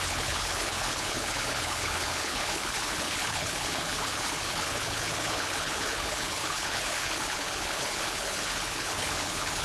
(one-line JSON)
{"title": "Beitou, Taipei - The sound of water", "date": "2012-07-01 18:44:00", "latitude": "25.13", "longitude": "121.47", "altitude": "14", "timezone": "Asia/Taipei"}